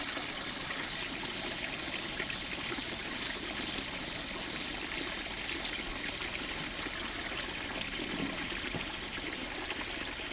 Flowing Well on Trails End, Potholes Wildlife Refuge Area, Marion, IN, USA - Flowing Well at Trails End, Miami State Recreation Area
Sounds heard at the flowing Well at Trail's End, Miami State Recreation Area. The spring, fisherman talking, a speedboat, and cicadas. Recorded using a Zoom H1n recorder. Part of an Indiana Arts in the Parks Soundscape workshop sponsored by the Indiana Arts Commission and the Indiana Department of Natural Resources.
Indiana, United States of America